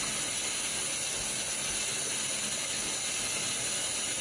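Bathroom sink tap running steadily while shaving lather is rinsed off the face between passes.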